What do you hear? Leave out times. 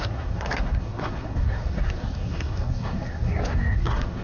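Footsteps crossing a wooden footbridge, irregular sharp steps, with a few short bird chirps in between.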